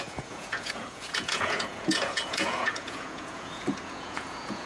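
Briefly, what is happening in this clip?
Borzois scuffling in play, with scattered clicks and knocks.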